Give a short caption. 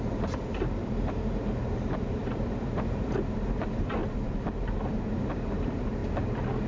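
Semi-truck tractor stuck in deep snow, its diesel engine running under load as the drive wheels spin.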